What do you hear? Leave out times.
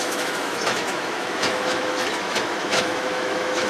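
Bobcat loader running steadily, heard from inside its cab.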